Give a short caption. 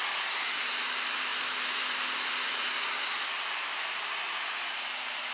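A pair of 70 mm 12-blade electric ducted fans on a model airliner running steadily: a whooshing rush of air with a faint steady hum, swelling and easing slightly a few times.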